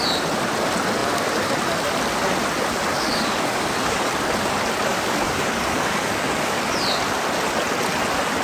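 Mountain stream running steadily over stones, a continuous rushing of water.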